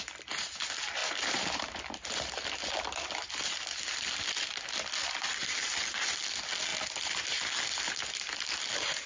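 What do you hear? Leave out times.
Plastic poly mailer bag being crinkled and pulled open by hand: a continuous, irregular crackling of plastic.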